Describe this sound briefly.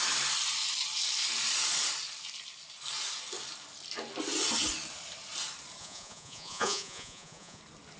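Hot tadka of oil, garlic, dried red chillies, cumin, mustard seeds and hing sizzling as it hits cooked tur dal with spinach.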